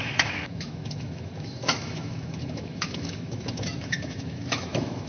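Badminton rackets striking a shuttlecock during a doubles rally: a handful of sharp cracks spaced irregularly, a second or more apart, over a steady low hall hum.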